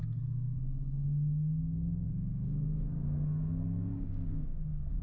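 5.3-litre V8 of a GMC Sierra breathing through a Carven TR muffler, heard from inside the cab under hard acceleration: the exhaust rumble climbs in pitch for about three seconds, drops back about four seconds in as the transmission shifts up, then runs on steadily.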